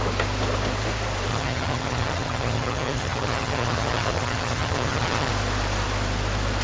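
Compact excavator's diesel engine running steadily as a low, even hum while the machine works. Over it, the steady rush of stream water pouring through the broken beaver dam.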